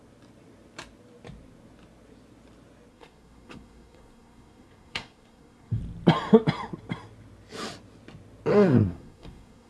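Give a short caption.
A man coughing and clearing his throat.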